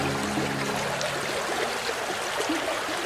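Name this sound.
stream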